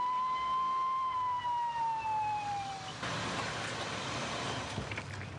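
A police siren wails once, rising quickly and then slowly falling away. After it fades, there is a steady rush of car noise and a few sharp clicks as the car doors open.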